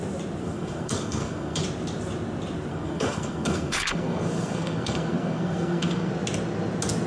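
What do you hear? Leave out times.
Typing on a computer keyboard: scattered keystrokes.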